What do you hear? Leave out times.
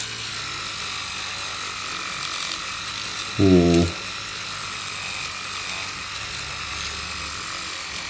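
Electric toothbrush running steadily, its spinning head scrubbing the corroded battery terminal area of a minidisc player.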